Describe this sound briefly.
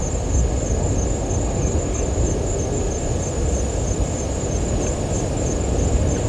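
Steady, high, pulsing insect trill running on without a break. A few short bird chirps come through now and then, over a low background rumble.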